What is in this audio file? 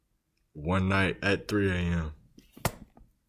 Sound effects > Human sounds and actions
one night at 3am